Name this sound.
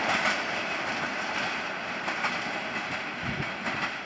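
electric train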